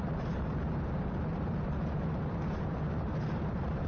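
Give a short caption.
Go-kart engines running steadily on the starting grid.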